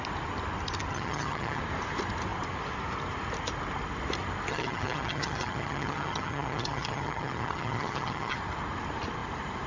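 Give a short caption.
Steady hum of road traffic in the background, with scattered light clicks and rattles from fishing tackle being handled in a rod bag.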